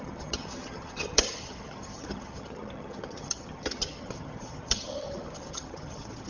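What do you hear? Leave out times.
Plastic housing of an exit-sign light box being handled and its cover pieces pressed and snapped into place by hand: scattered light clicks and knocks of plastic parts.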